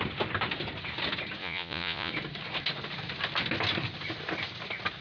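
Goats eating sweet potato vines: a dense run of crunching, rustling and clicking as the leaves are torn and chewed.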